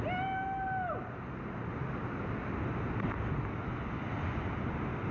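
Steady rush of a river and waterfall, with a person's long held yell lasting about a second near the start that drops in pitch as it ends. About three seconds in, a brief splash as a body hits the water below the bridge.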